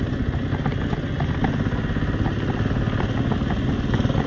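Yamaha R15 V3's 155 cc single-cylinder engine running steadily, heard close up from the rider's camera.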